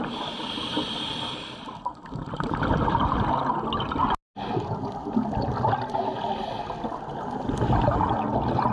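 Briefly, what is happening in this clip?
Scuba regulator breathing underwater.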